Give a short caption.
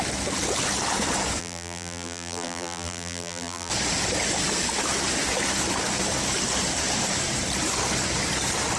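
Small waves of a calm sea lapping and fizzing on a sandy shore, a steady wash full of small crackles.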